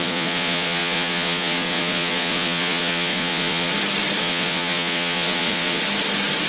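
Fat sizzling in a black steel wok on the hob: a steady, even hiss, with a faint low hum underneath.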